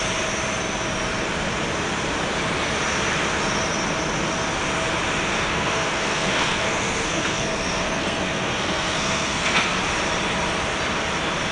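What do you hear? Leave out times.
Airbus A350-900 jet airliner at pushback: a steady turbine whine over a constant rumble.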